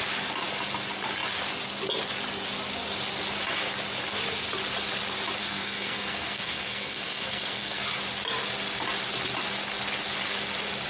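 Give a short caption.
A wooden spatula stirring chicken and Malabar spinach in a stainless steel pot over steady sizzling.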